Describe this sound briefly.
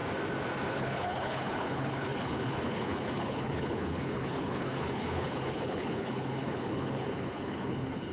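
CAF Type-9 light rail train standing at a platform, its onboard equipment humming steadily.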